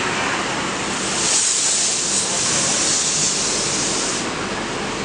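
Mercedes-Benz OH1626 coach moving off, with a loud hiss of compressed air that starts about a second in and stops sharply after about three seconds, over steady engine and terminal noise.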